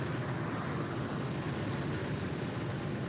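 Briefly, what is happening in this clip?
Dense motorbike and car traffic crossing a pontoon bridge: many small engines running together as a steady low rumble.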